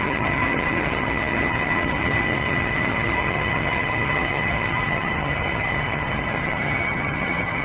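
Electric commuter trains in an underground station: one pulling out while a Queensland Rail New Generation Rollingstock train runs in along the platform. A steady rolling rumble with a high-pitched whine throughout.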